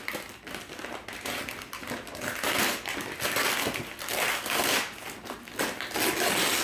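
Gift wrapping paper being torn off a boxed present and crumpled in the hands, a string of rips and rustles with a brief lull near the end.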